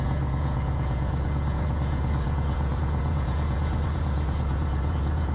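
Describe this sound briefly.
Scania R500's V8 diesel running through open exhaust pipes, heard from inside the cab.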